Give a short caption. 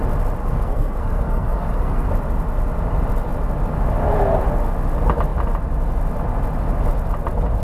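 Mercedes-Benz Atego truck's diesel engine running steadily under way, with tyre and road noise, heard from inside the cab.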